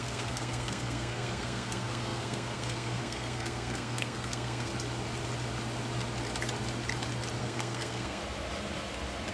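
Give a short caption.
Chili powder being whisked and stirred into liquid in a stainless steel pot, with scattered small clicks and scrapes of the utensil against the metal.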